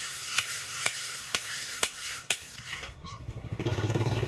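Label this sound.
hammer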